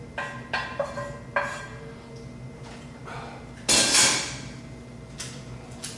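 A cooking pot and metal strainer knocking together in ringing clanks while shrimp stock is being strained. About halfway through comes a louder noisy rush lasting about half a second, then two lighter knocks.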